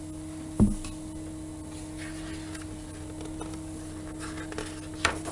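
Steady low hum of a quiet room, with a single soft bump about a second in and faint rustles and a click near the end as a picture book is lowered and its pages are handled and turned.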